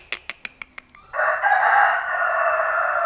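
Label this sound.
francolin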